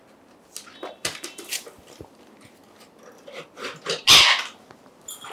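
Green parakeet giving a few short, faint calls, then one loud, harsh squawk about four seconds in.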